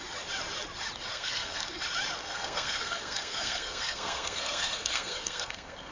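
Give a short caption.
Fishing reel being cranked, a steady rasping whir with small clicks as line is wound in with a small carp on the hook.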